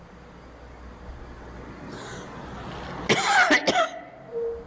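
An elderly man coughing into a close stand microphone: a short burst of two or three harsh coughs about three seconds in, after a pause.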